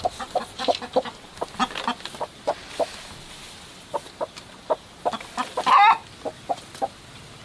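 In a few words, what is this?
chicken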